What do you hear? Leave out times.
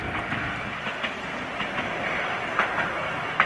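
Fukui Railway two-section articulated tram passing, its wheels clicking over the rail joints in a quick irregular run.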